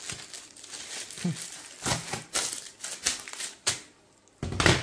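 Plastic bag crinkling and rustling in a run of short crackles as hands seal it and smooth it flat. Near the end comes a single louder thud.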